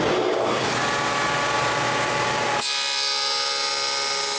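Table saw with a dado stack running and cutting finger-joint slots in a wooden board, a steady whine with a hiss; the sound changes abruptly about three seconds in, turning higher and thinner.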